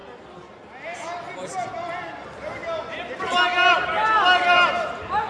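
Voices shouting and calling out at some distance across a gymnasium, with crowd chatter under them.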